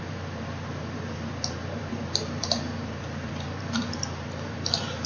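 Computer mouse clicking: about eight quick, faint clicks scattered through the last few seconds over a low steady hiss.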